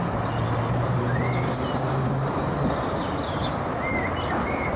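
Heritage diesel multiple unit running slowly with a low, steady engine hum that stops about halfway through, while birds chirp. A few short clicks come near the end.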